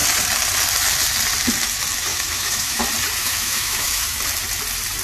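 Bacon-wrapped green onions sizzling on an electric contact grill: a steady high hiss of frying fat that slowly fades, with a couple of faint taps.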